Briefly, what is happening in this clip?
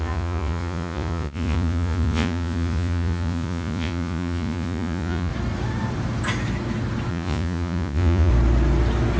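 Steady low mechanical hum in a steel below-deck ship compartment, with scattered knocks and bumps of people moving about.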